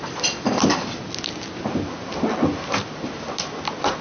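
Slime being squeezed and worked between the fingers close to the microphone: soft squelches and small sharp pops, the loudest about a second in and near the end.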